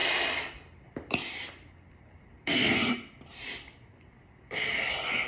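A man's forceful breathing during push-ups: short, sharp huffing breaths about every second or two, the loudest one at the start.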